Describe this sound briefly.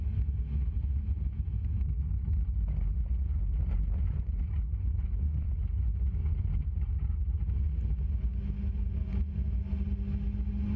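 Enduro race car's engine running hard around a dirt oval, heard from the hood with heavy wind rumble on the microphone.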